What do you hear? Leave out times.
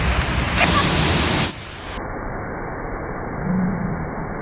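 Steady rush of a waterfall and fast creek.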